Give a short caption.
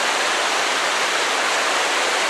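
Mountain creek cascading over boulders in a small waterfall: a steady rush of water.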